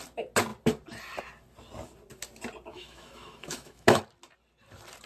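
Plastic water bottle with some water in it being flipped and landing, making several sharp knocks on a hard surface, the loudest about three and a half seconds in.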